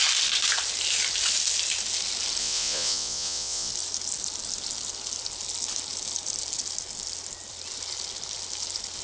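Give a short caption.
Fish frying in hot oil in a pan: a loud, steady sizzle.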